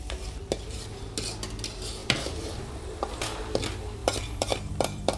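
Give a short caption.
Metal spatula stirring fried peanuts in a perforated metal frying strainer inside a metal wok: a run of sharp metal clinks and scrapes, with the peanuts rattling against the mesh.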